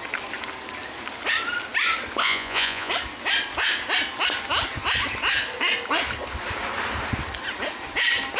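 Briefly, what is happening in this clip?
A puppy lapping and licking food off a plastic lid.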